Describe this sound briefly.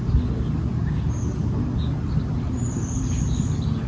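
Outdoor ambience.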